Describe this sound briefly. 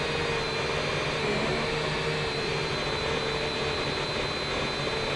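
M:TECH Sky Drone Plus quadcopter's electric motors and propellers whining steadily in flight, heard close from the drone's onboard camera, the pitch dipping and shifting slightly a few times as the throttle changes.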